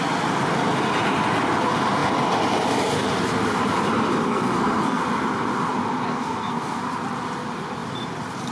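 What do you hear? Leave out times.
Outdoor background ambience.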